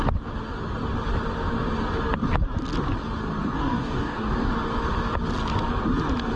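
Jet ski engine running at speed, its pitch wavering up and down with the throttle, under rushing water, spray and wind. A few sharp knocks break in now and then.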